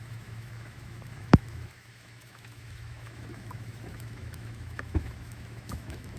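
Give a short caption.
Jeep Wrangler crawling in four-wheel-drive low over a rocky dirt trail.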